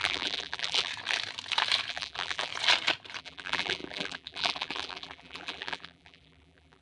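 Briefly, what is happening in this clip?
Plastic snack wrapper crinkling and tearing as a mini Oreo packet is opened by hand.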